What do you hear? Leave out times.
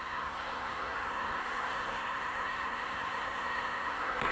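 Handheld electric heat gun blowing steadily with a fan whine, warming the adhesive under a plastic reflector.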